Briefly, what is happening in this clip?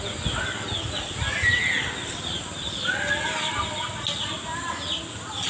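Outdoor ambience of birds chirping, with faint distant voices.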